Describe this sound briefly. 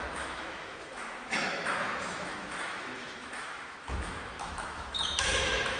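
Table tennis rally: a celluloid-type ball clicking rapidly back and forth off rubber-faced paddles and the tabletop, with short high squeaks of sports shoes on the wooden floor in between.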